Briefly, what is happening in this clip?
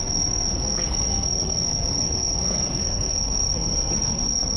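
Night insects singing one continuous, high-pitched trill without a break, over a low rumble of background noise. A few faint clicks come through here and there.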